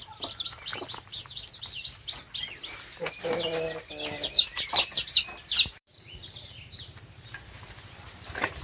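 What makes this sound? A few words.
chick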